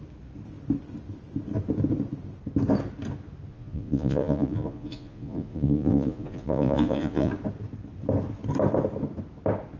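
Small, irregular clicks, taps and scrapes from the metal lens standard and struts of a KW Etui folding camera being worked by hand while trying to fold it closed.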